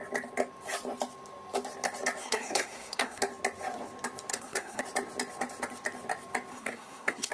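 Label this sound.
scissors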